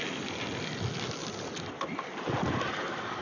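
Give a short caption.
Water lapping and splashing around a fishing kayak, with wind noise on the microphone.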